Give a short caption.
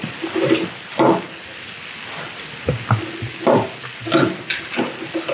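Hands handling wires and a small connector on a tabletop: a series of brief, irregular clicks, taps and light knocks.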